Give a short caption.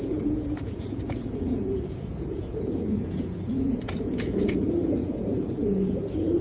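Domestic homer pigeons cooing over and over in a low, warbling rumble, with a few faint clicks.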